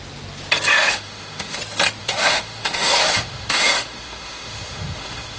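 Loose potting soil being scraped together across a tabletop with hands and a metal garden trowel, in about five rough scraping strokes between a half and four seconds in.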